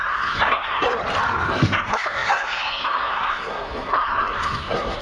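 Several dogs barking and yipping as they play together, short high calls coming again and again throughout.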